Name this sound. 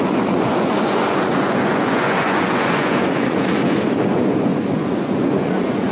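ocean waves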